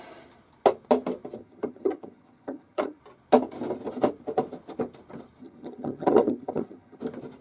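Plastic roof panel being lowered and fitted onto a plastic RC truck body by hand: irregular clicks, light knocks and short rubbing scrapes as the panel is seated.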